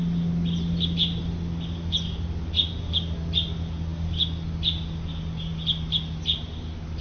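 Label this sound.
bird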